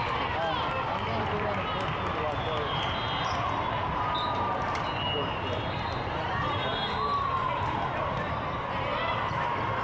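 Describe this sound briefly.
The din of a busy volleyball hall: many overlapping voices of players and spectators from the surrounding courts, with volleyballs being hit and bouncing as scattered sharp knocks throughout.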